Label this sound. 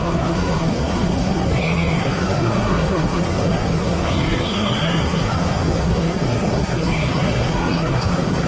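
cat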